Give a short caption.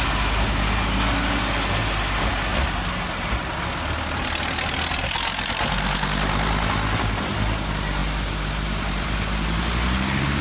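Diesel engines of modern Massey Ferguson and John Deere farm tractors running as they drive past one after another.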